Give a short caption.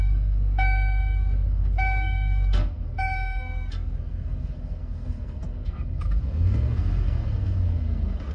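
Keys jangling at the ignition of a 2006 GMC Topkick 4500.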